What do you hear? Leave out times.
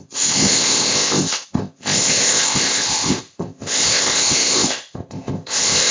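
Cordless drill boring a row of holes into the top plywood layer of a camper floor.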